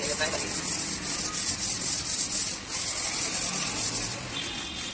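Sandpaper rubbing back and forth over the primed steel fuel tank of a Bajaj Discover motorcycle in repeated hand strokes, using 220-grit wet-and-dry paper. This is the smoothing of rough primer and putty before the colour coat.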